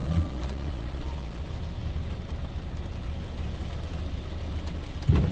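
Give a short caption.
Rain pattering on a car's windscreen and roof, heard from inside the cabin over the car's low steady hum while it sits in traffic.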